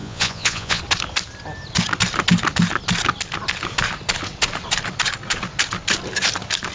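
Cleaver blade scraping the scales off a large fish in quick rasping strokes, about four a second, with a brief pause a little under two seconds in.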